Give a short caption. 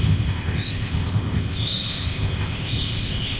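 Outdoor ambience of small birds chirping and calling among trees, over a steady low rumble.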